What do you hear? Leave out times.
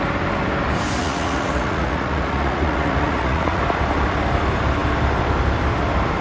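DAF CF tractor unit's Paccar 440 bhp Euro 6 six-cylinder diesel idling steadily with a deep low hum.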